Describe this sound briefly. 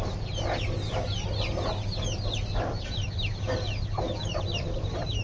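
Domestic hens clucking with a flock of chicks peeping rapidly and continuously over them.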